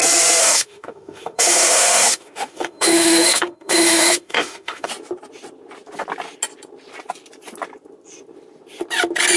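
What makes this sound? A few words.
cordless drill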